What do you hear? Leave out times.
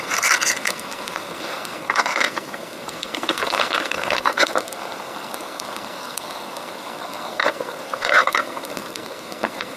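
Wood campfire crackling and popping in irregular clusters of sharp snaps, with quiet stretches between them.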